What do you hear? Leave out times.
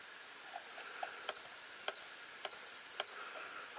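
Short high-pitched key beeps from an RC car pistol-grip transmitter, one for each button press as its settings menu is stepped through, about twenty at irregular intervals.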